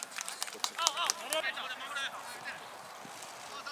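Short shouted calls from voices on a football pitch, with a few sharp knocks of footballs being struck during the first second.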